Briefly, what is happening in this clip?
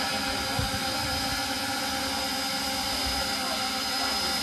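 Y6 coaxial tricopter drone's six electric motors and propellers running steadily in flight, a chord of steady whining tones.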